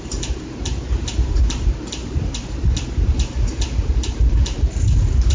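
Steady, even ticking, a little over two ticks a second, over a low rumble.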